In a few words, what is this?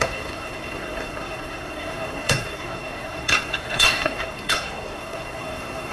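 simmering sauce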